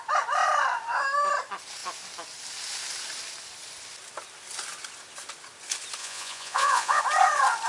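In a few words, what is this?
rooster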